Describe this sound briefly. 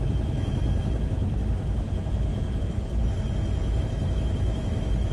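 Steady low rumble of an aircraft in flight, with a faint steady high whine over it.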